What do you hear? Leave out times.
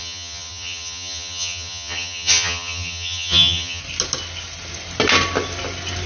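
Onion, tomato and dry spices frying with a low sizzle in a kadhai over a wood fire, with a few sharp knocks and scrapes of the spoon against the pan as the masala is stirred in; one knock rings briefly like metal.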